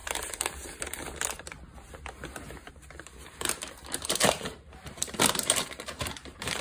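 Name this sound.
paper wrapper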